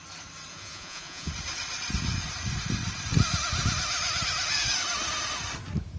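RC rock crawler's electric motor and drivetrain whining as it crawls up wooden pallet boards. The tyres and chassis knock on the planks again and again from about a second in, and the sound cuts off abruptly near the end.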